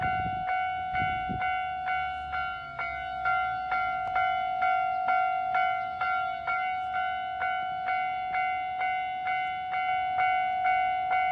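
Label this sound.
crossing bell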